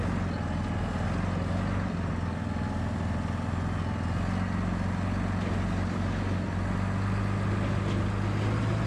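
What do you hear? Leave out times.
Valtra T174D tractor's diesel engine running steadily under way, its speed dipping and rising a few times.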